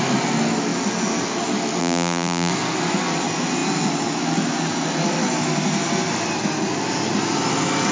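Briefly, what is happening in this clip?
Many radio-controlled 3D aerobatic planes hovering at once, their motors and propellers making a steady layered drone whose several pitches waver up and down as each plane's throttle changes.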